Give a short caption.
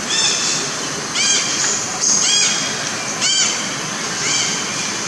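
A bird calling over and over outdoors.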